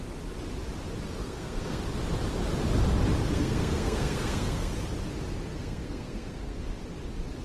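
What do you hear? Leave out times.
Ocean surf washing onto a beach.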